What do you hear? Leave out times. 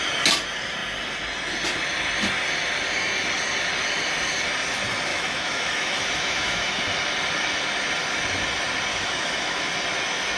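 Express Cat. No. 4600 hot air gun running steadily, blowing hot air onto a heat-shrink sleeve, with a continuous hiss from its fan and airflow.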